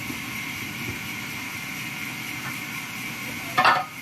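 Short burst of metallic clanking about three seconds in as a steel log clamp is moved on the bandsaw mill's steel carriage frame, over a steady hiss.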